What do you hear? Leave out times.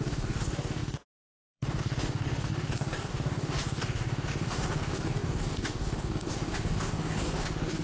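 Engines running steadily, a low steady drone with crackling clatter over it.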